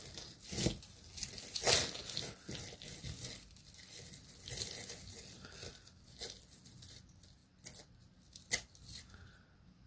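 Small metal charms and chain of a silver-tone charm bracelet clinking and rustling as they are handled, a run of irregular light clicks, the sharpest about one and a half seconds in.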